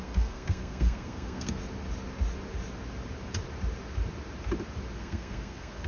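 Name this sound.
clicking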